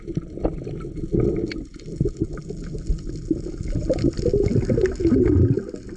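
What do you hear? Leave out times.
Water sloshing and gurgling.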